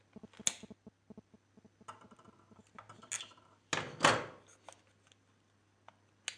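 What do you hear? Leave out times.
Clicks, taps and rattles from the plastic housing and coiled metal spring of a pull-cord hand chopper being worked on by hand. Its spring has come off its seat, so the cord no longer rewinds.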